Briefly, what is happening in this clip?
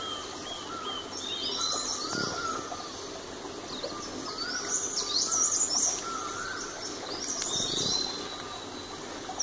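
Small forest birds chirping and singing in short repeated phrases over a faint steady background hiss.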